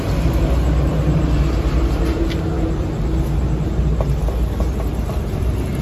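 A steady low machine hum, like a motor or engine running, with a few faint scrapes and clinks as an iron shovel moves glowing coals over brick.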